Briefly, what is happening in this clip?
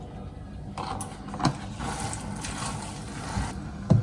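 Wooden spoon stirring thick, sticky macaroni and cheese in a stainless steel saucepan, wet squelching and scraping.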